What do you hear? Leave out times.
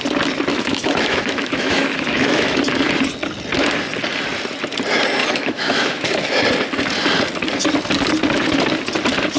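Mountain bike rattling and clicking continuously as it rides over rough, chunky rock. Chain and frame clatter and tyres scrub on stone.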